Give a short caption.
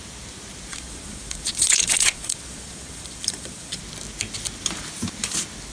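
Foam-bead clay crackling and crunching as pieces are peeled out of plastic molds and pressed onto slime, in scattered bursts with quieter handling in between.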